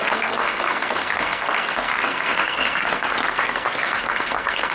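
Audience applauding: dense, steady hand clapping from a seated crowd.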